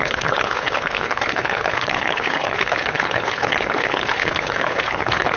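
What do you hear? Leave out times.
Crowd of wedding guests applauding: many hands clapping in a dense, steady patter.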